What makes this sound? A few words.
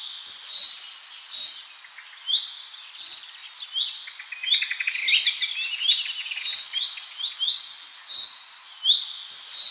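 birds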